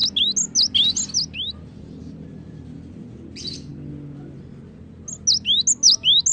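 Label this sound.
tit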